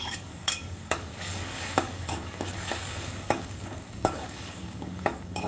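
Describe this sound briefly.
Metal spatula stirring and scraping in a wok of frying tomatoes and chilies, clicking against the pan many times over a steady sizzle.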